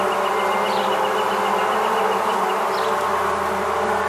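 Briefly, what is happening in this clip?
Dense, steady buzzing of a honeybee swarm.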